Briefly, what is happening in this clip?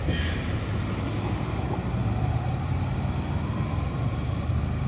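Electric tram pulling away from the stop.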